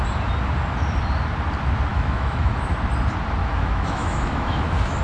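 Steady low rumble of outdoor background noise, with a few faint high chirps over it.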